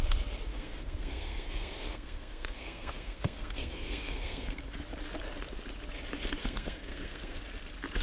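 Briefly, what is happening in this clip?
Mountain bike rolling over a dirt forest trail: tyre noise on dirt and dry leaves with light rattles and knocks from the bike over bumps.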